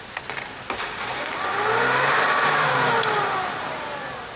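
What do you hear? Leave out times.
A motor vehicle passing close by.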